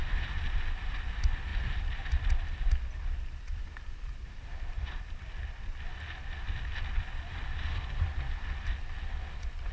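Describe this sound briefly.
Wind buffeting the microphone of a mountain bike riding down a dirt trail, a heavy gusty rumble, with tyre noise and scattered clicks and rattles from the bike over bumps.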